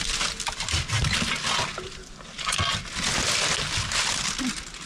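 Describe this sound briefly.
Irregular rustling and crinkling, many short noisy strokes in quick succession.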